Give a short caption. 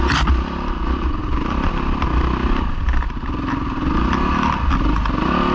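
Dirt bike engine running under changing throttle while riding up a rutted snowy trail, its revs rising and falling over and over, with wind rumble on the microphone.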